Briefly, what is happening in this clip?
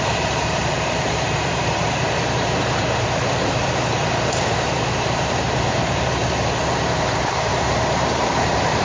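Aerial ladder fire truck's engine running steadily at idle as the aerial ladder is brought down.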